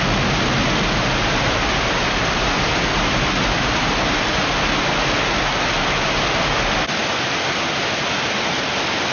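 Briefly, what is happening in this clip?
Very heavy rain pouring down, a loud steady hiss.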